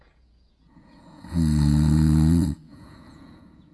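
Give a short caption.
A person snoring.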